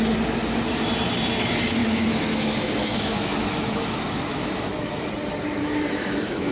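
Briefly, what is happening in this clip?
Highway traffic passing: the diesel engines of a heavy truck and coaches drone by, rising and fading one after another, mixed with motorbikes.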